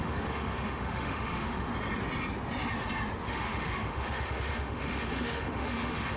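Motorcycle engine running steadily while riding, with wind noise. Through the middle there is a rhythmic clatter.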